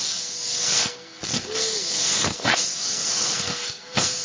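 Hoover vacuum cleaner running through its crevice tool on a shag rug, sucking up small dry pasta noodles: a steady motor whine with rushing air hiss and a few crisp clicks as noodles are pulled in. The sound dips briefly twice, about a second in and again near four seconds.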